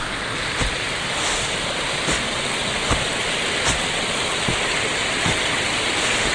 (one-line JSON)
{"title": "pohorje waterfall from above - walk along waterfall", "date": "2011-11-21 13:10:00", "description": "walk upwards (binaural) around the waterfall", "latitude": "46.50", "longitude": "15.56", "altitude": "1039", "timezone": "Europe/Ljubljana"}